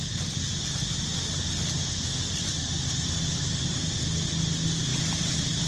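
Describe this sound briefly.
Steady outdoor ambience.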